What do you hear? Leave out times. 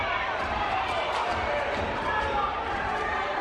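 Step team stepping: feet stomping on a stage floor, with claps and body slaps in a rapid rhythm, under shouting voices.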